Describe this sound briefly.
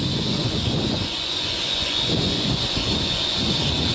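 Class 47 diesel locomotive's Sulzer twelve-cylinder engine running as it draws its coaches slowly in, with a steady high-pitched whine over it. Wind buffets the microphone in gusts.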